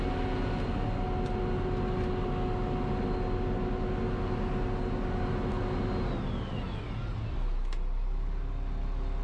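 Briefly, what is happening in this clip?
Kenworth cement mixer truck's diesel engine running steadily.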